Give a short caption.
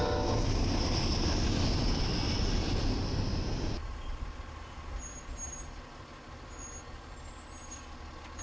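BNSF diesel freight locomotives and a double-stack train passing close on a curve.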